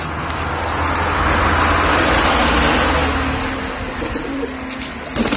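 Dönek pigeons cooing and shuffling, with a swell of rushing noise in the first half and a short burst of wing-flapping about five and a half seconds in.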